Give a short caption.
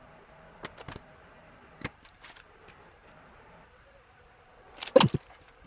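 Small tools being handled on a workbench.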